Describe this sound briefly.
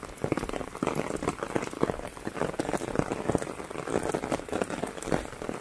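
Steady rain, with a dense run of close drop taps on an umbrella held overhead.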